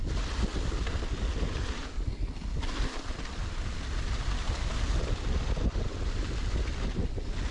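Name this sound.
wind noise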